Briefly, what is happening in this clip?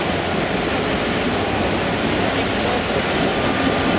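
A model steam locomotive running along layout track hauling a short train of vans, under the steady din of a busy exhibition hall.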